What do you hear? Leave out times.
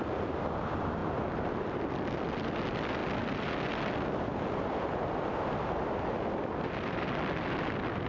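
Steady, loud rush of wind buffeting the microphone of a head-mounted camera during a descent under an open ram-air parachute.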